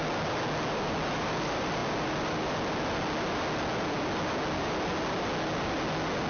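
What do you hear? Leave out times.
Model combat plane's motor and propeller running in flight, picked up by a small camera mounted just behind the propeller: a loud, steady rush of propeller and wind noise with a faint hum underneath.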